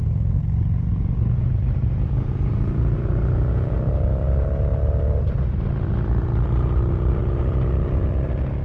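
A motor vehicle engine running loud, its pitch rising as it accelerates in one long pull through the middle and again near the end.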